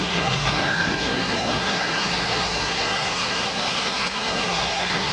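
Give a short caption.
Engine of a Grasshopper 727K zero-turn mower, a 27 HP Kohler EFI gas V-twin, running steadily as the mower drives along.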